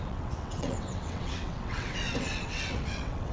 leipzig alt-lindenau, gartenanlage die quecke, morgens um 8
gartenanlage die quecke frühs um 8. man hört vögel, handwerker in der ferne, zum schluss einen zug hinter der gartenanlage in richtung bahnhof lindenau fahrend.